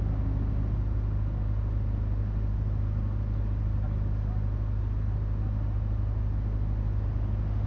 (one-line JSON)
{"title": "Berlin: Vermessungspunkt Friedel- / Pflügerstraße - Klangvermessung Kreuzkölln ::: 27.11.2013 ::: 13:22", "date": "2013-11-27 13:22:00", "latitude": "52.49", "longitude": "13.43", "altitude": "40", "timezone": "Europe/Berlin"}